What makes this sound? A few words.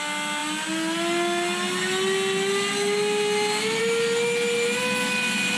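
model jet engine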